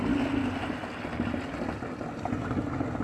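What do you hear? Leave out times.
Jet ski engine running steadily at low pitch, wavering a little as the throttle shifts, over water and wind noise.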